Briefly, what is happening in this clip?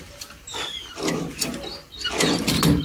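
Metal rods and pivots of a fitted foot accelerator linkage on a Mahindra 575 DI tractor, worked by hand with the engine off.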